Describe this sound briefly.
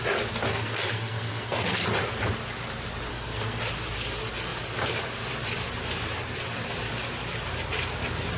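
Cardboard egg cartons being rummaged and shifted inside a glass tank while digging out Madagascar hissing cockroaches.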